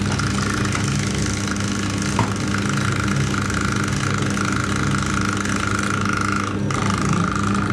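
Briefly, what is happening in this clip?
Light clicks and knocks of reels and controls being handled on a flatbed film editing table.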